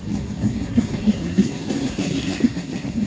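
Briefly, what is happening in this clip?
Regional push-pull passenger train passing close by: a heavy wheel rumble with repeated clacking of wheels over the rail joints as the carriages go past.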